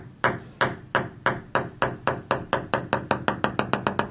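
A run of light, ringing taps, about two a second at first, coming ever faster and fainter until they patter out, in the pattern of a small ball bouncing to rest.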